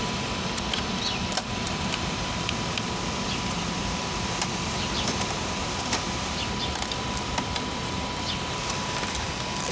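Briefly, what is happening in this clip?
Wrecked Canon photocopier being worked.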